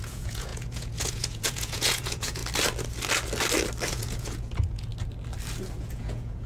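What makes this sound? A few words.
card packs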